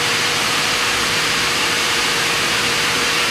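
Steady rushing background noise with a faint steady hum in an underground mine tunnel, fading out near the end.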